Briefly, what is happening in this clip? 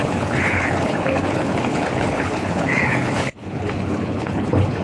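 Fish curry simmering in a pan with a steady bubbling hiss, while crows caw now and then in the background.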